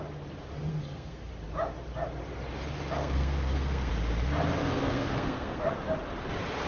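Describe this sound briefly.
A dog barking repeatedly at irregular intervals over a low steady rumble.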